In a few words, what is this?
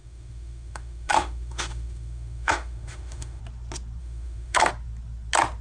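slime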